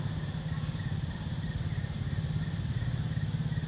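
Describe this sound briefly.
A steady low engine hum, with a fast even pulse, from a motor idling.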